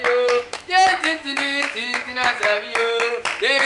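Hand clapping in a quick, steady beat, with voices singing a chant over it.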